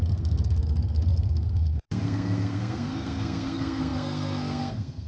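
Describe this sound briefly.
Turbocharged Ford Fairmont station wagon's engine idling steadily at the drag strip.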